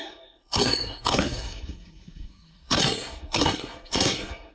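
Five 9mm pistol shots from a Smith & Wesson M&P 2.0 5-inch: a pair about half a second apart near a second in, then three evenly spaced shots about 0.6 s apart from three seconds in. Steel plate targets ring with a clang after the hits.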